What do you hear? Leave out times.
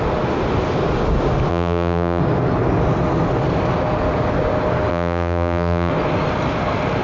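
Boeing 777-200ER's twin Pratt & Whitney PW4000-series turbofans at climb power, a steady distant jet roar with a faint steady whine, as the airliner climbs away after takeoff.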